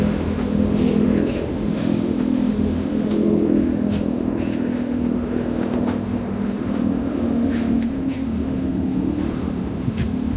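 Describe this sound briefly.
Outdoor ambience of a steady high insect drone, a few short bird chirps and a low, steady engine hum.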